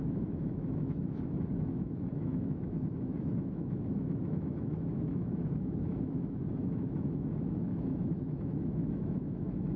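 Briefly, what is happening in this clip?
Steady cabin noise of an Airbus A321neo in flight: a low, even rumble of the jet engines and airflow heard from a window seat over the wing.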